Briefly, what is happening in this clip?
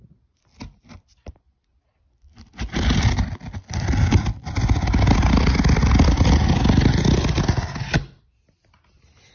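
Cardboard shipping box being opened and handled.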